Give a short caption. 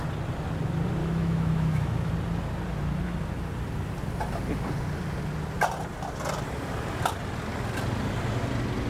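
Congested street traffic.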